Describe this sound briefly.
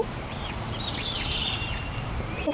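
Laying hens settled in nest crates, giving occasional short soft clucks and low murmurs.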